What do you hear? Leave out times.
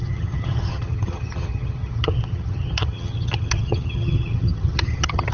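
Honeybees buzzing around an opened hive, a steady low hum, with scattered clicks and knocks as the wooden frames are handled.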